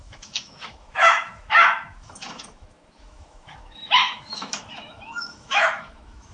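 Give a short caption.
Dog barking repeatedly: short barks in irregular runs of two to five, with pauses between the runs.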